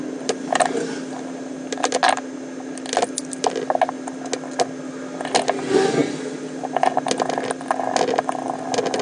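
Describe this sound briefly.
Hand reassembly of a Milwaukee laser distance meter: scattered light clicks and taps of small plastic parts and a micro screwdriver as a screw is driven and the circuit board is fitted into the plastic case.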